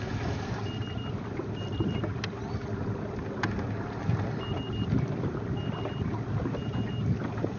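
Wind and lapping water with a steady low rumble. Short high beeps sound several times, and two sharp clicks come about a second apart in the middle.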